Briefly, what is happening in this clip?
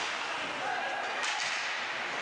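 Ice hockey game heard from the rink side.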